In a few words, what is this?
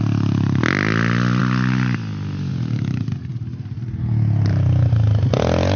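ATV engine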